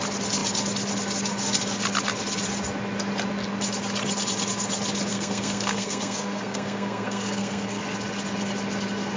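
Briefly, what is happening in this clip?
Toothbrush scrubbing a wheel rim with a wet baking soda and lemon juice paste.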